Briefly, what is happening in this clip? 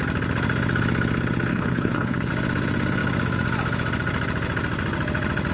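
Two-wheel walking tractor's single-cylinder diesel engine running hard under load, its revs rising and falling as it drags a loaded trailer through deep mud.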